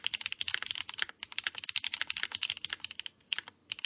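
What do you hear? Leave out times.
Fast, continuous typing on a Daring Run DR-70F mechanical keyboard with HMX Sunset Gleam linear switches, GMK Olive Noir keycaps and no foam.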